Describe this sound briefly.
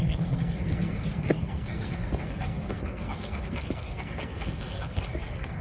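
A dog panting faintly, with scattered soft clicks of steps and a low rumble.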